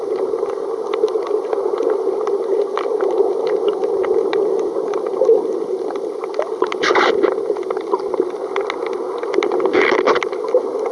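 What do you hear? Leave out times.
Underwater sound picked up by a camera submerged over a rocky seaweed reef.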